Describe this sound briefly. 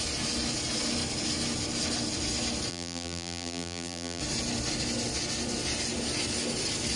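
Spinning tools on long levers pressed against a large metal sheet turning on a spinning lathe, as the sheet is formed into a dish.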